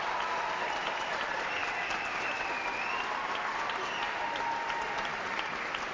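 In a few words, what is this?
audience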